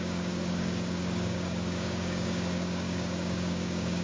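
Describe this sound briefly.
Single-engine light aircraft's engine and propeller heard from inside the cockpit as a steady, unchanging drone, with a low hum under a wide rush of noise.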